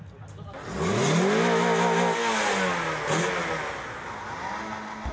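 Car engine revved hard about half a second in, held high for a second or so, then let fall, followed by a second, shorter rev near the end.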